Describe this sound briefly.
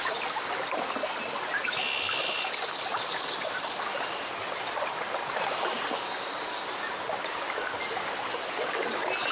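Water lapping and trickling steadily along a lakeshore, with birds chirping in short calls now and then.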